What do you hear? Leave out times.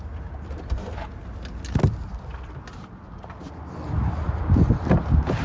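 Handling noise inside a car: scattered sharp knocks and clicks.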